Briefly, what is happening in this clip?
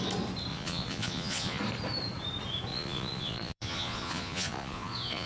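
Small birds chirping in short, repeated high calls over steady outdoor background noise.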